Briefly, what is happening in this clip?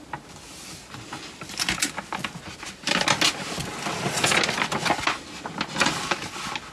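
Protective film on a diamond-painting canvas crinkling and rustling as hands smooth it down to press out the air.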